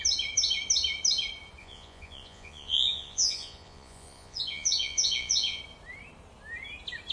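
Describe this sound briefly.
Forest birdsong.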